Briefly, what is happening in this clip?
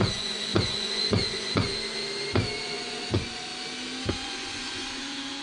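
20-volt cordless drill-driver, running on a replacement trigger switch, backing a long wood screw out of a block of wood.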